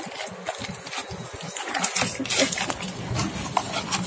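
Cadbury Monster Gems plastic packet crinkling and rustling in the hands as it is handled and opened, in irregular crackles.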